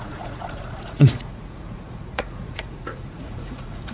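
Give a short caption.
Hot water trickling from a thermos flask into a porcelain tea cup.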